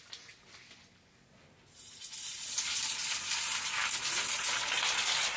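Breaded chicken empanada frying in hot oil: a sizzling hiss with crackles that starts about two seconds in and quickly builds to a steady level.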